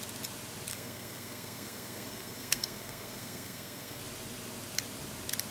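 Lock pick and tension wrench clicking against the pins inside a laminated steel padlock: a few faint, sparse metallic ticks, the sharpest about two and a half seconds in and a small cluster near the end, over a steady low hum.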